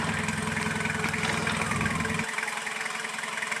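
Engine of an overturned off-road 4x4 running steadily at idle while the vehicle lies on its side, then cutting out abruptly about two and a half seconds in.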